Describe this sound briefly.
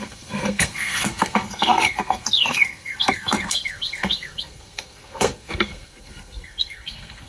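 A long-reach metal bridge clamp being released and drawn out through a ukulele's soundhole, with sharp clicks and knocks of metal and wood.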